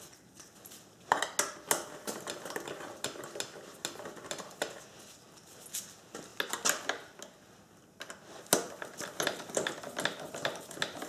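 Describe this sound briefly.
Hand socket ratchet clicking in repeated bursts as it undoes the bolts of a carburettor air-cleaner backplate, with light metal clinks from the tool and parts between bursts.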